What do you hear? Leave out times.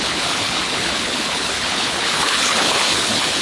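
Stream water running steadily.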